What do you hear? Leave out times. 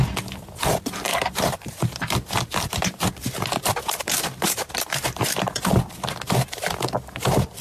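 Hands pressing and squeezing slime in a bowl: rapid sticky pops and crackles.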